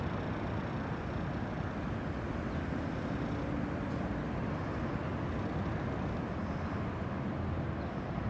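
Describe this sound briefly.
Steady background rumble with no distinct events.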